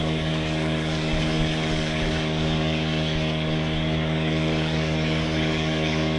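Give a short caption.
Small boat motor running at a steady speed, driving a wooden sailboat with its sail down, with water rushing along the hull.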